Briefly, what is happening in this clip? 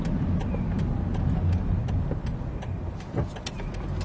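Car engine and road noise heard from inside the cabin while driving.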